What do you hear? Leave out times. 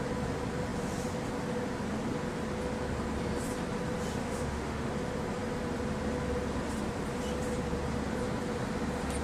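Steady interior noise of a Moskva-2024 metro car, a low rumble with a constant mid-pitched hum that holds the same pitch throughout.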